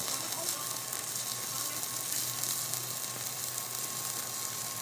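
Stick (MMA) welding arc: a rod electrode burning on steel, fed by a Benz Werkz 160 A inverter welder, giving a steady hiss.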